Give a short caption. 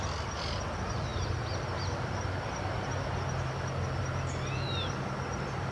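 Steady outdoor background noise with a low hum.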